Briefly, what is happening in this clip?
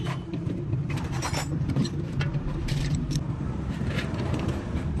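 Metal parts and tools clinking and scraping a few times over a steady low hum.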